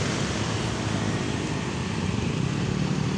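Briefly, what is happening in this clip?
Road traffic: a steady rumble of motor vehicles.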